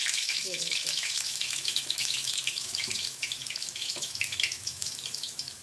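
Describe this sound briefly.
Medu vadas deep-frying in hot oil in a kadhai: a sizzling hiss full of small crackling pops.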